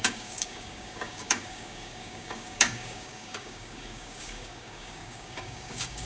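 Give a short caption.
Irregular sharp metallic clicks and taps of a spanner working the tie-rod adjusting nut under a car during a wheel alignment, setting the front wheel's toe, over a steady faint hum.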